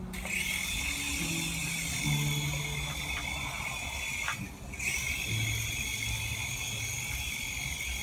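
Small electric RC helicopter with 3D-printed rotor blades in flight: a steady high-pitched motor and rotor whine that starts just after the start, cuts out briefly about halfway, comes back, and stops near the end.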